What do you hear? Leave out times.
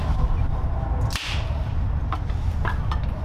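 Split firewood sticks knocking and clattering as they are handled and laid down.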